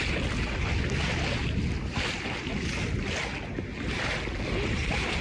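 Wind buffeting the microphone over water rushing and splashing along the hull of a small Pacer sailing dinghy under way. The low rumble is steady, and the water noise swells and ebbs every second or so.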